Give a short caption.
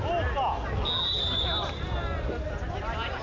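Unintelligible calls and shouts from youth footballers and people around the pitch.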